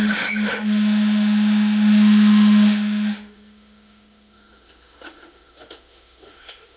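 A single sustained note from an amplified instrument, held with hiss behind it and cut off suddenly about three and a half seconds in, then a few faint clicks and taps.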